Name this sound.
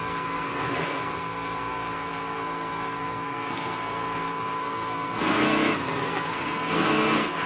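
sewing machine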